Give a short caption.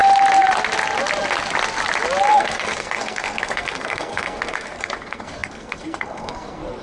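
Audience applause.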